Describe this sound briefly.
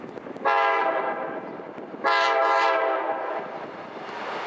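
F-unit diesel locomotives' air horn sounding.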